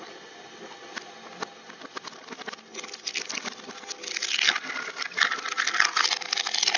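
Twin-shaft shredder running with a low hum, then from about two and a half seconds in its blades crunch and crack through a plastic toy grenade in a dense run of sharp snaps that grows louder toward the end.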